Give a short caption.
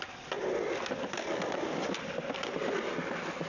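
Skateboard wheels rolling on concrete, with the sharp clacks of the board being popped and landed several times.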